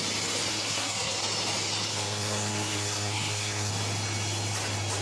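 Engine of a railway track-laying machine running with a steady low hum, getting a little louder about one and a half seconds in.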